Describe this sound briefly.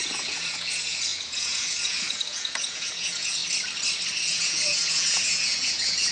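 Insect chorus: a dense, steady high-pitched trilling that carries on unbroken, with a faint low hum beneath it.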